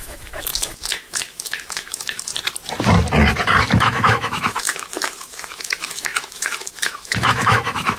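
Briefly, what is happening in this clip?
A dog panting and chewing on a chicken drumstick, with quick crunching clicks.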